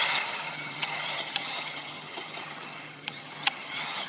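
Small battery-powered RC truggy running on asphalt: its electric motor and tyres make a steady hiss that is loudest at the start and fades as it drives away. A few faint ticks sound along the way.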